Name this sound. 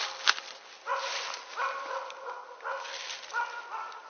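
dog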